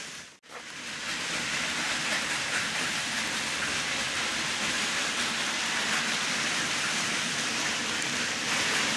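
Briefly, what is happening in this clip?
Model trains running on track: a steady whirring, rattling noise from a battery-powered Plarail Advance train's gear motor and an N-gauge electric model train.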